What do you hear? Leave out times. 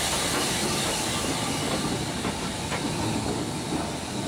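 Steam locomotive rolling slowly past close by, with a loud steady hiss of steam and its wheels clicking over the rails.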